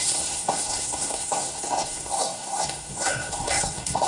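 A steel spoon stirring thick masala paste in an aluminium pot, with irregular scrapes and clinks against the pot's sides, over a faint sizzle of the paste frying in oil.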